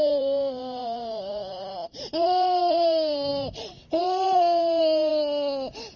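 Toddler crying in a tantrum: long, high wails broken by short catches of breath, about four wails in all. The first slides down in pitch.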